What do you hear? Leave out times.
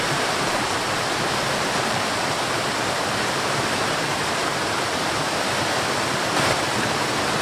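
Waterfall: water cascading down rocky steps with a steady, even rush.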